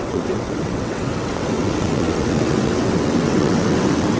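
Ocean surf breaking and washing up the beach: a steady rushing noise that swells a little louder in the second half.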